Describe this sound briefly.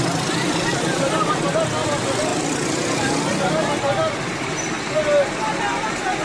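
Outdoor ambience of steady vehicle traffic, with indistinct voices talking throughout.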